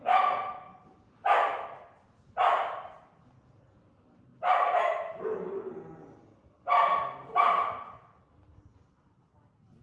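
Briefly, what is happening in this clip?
Dog barking in a shelter kennel: about a dozen loud barks in bursts of one to three, separated by short pauses, each echoing off the hard walls.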